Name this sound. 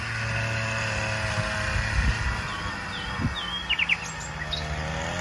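bird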